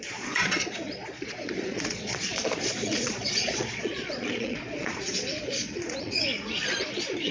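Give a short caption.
Domestic pigeons cooing repeatedly in low, rolling calls.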